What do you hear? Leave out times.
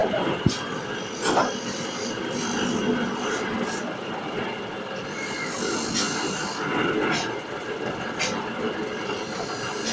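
Automatic bottle filling machine running: a steady mechanical hum from the conveyor and drive.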